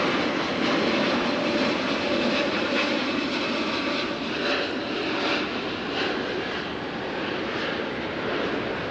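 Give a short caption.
Boeing 777-300 airliner on final approach with its landing gear down.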